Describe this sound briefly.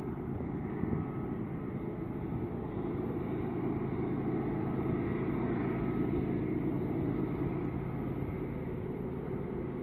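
Union Pacific diesel locomotives working hard up a grade at the head of a freight train.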